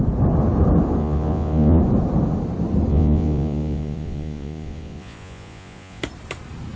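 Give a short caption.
Thunder.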